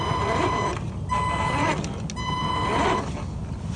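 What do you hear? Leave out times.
Electric RC fire truck: the steering servo whirs in a quick series of short bursts as the front wheels are turned back and forth.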